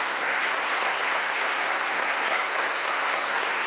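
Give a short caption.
Concert audience applauding, steady and sustained.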